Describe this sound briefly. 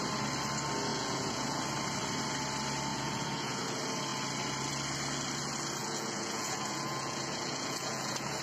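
REMET F3-175 forestry mulcher on a compact tractor running steadily under the tractor's engine as its rotor shreds willow and reed stems, with a constant whine and a few short sharp cracks from wood being chewed up.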